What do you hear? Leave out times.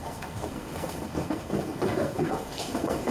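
A kitten's claws scratching and paws knocking on bark-covered tree branches as it climbs.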